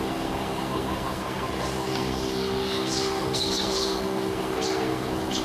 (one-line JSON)
{"title": "水上巷, 埔里鎮桃米里, Nantou County - Morning in the mountains", "date": "2016-03-26 06:39:00", "description": "Morning in the mountains, Bird sounds, Traffic Sound, Frogs chirping\nZoom H2n MS+XY", "latitude": "23.94", "longitude": "120.92", "altitude": "525", "timezone": "Asia/Taipei"}